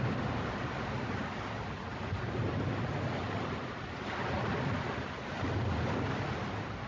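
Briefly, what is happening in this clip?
Ocean surf.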